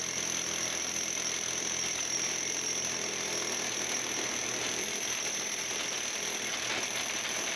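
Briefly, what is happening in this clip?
Milwaukee rotary hammer with a core bit boring into cinder block.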